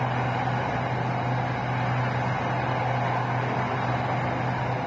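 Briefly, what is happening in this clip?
SRT Red Line electric commuter train running between stations, heard from inside the passenger car: a steady rumble of the wheels on the rails with a constant low hum underneath.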